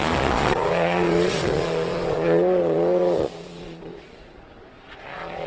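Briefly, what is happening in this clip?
Subaru rally cars being driven hard on a snowy track. The engines rev up and down constantly as the throttle is worked through slides and gear changes.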